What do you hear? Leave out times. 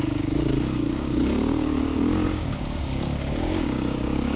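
Dirt bike engine revving hard as it is ridden over rough ground, its pitch rising and falling with throttle and gear changes, with clatter and scrapes from the bike and terrain.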